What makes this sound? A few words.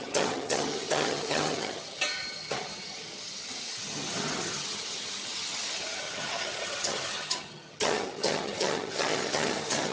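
knocking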